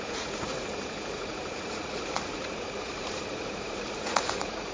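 Steady faint hiss with a few soft clicks and one brief scrape about four seconds in: a glitter nail polish brush and bottle being handled between strokes.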